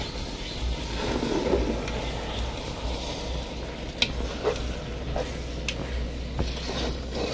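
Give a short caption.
Metal spoon stirring slices of cashew apple in thick caramel syrup in an aluminium pressure-cooker pan, with a few sharp clinks of the spoon against the pot over a steady background hiss and hum.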